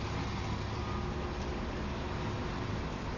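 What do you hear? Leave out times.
Busy city street traffic: a steady low engine rumble from passing and idling cars, buses and trucks, with a few brief sharp clicks.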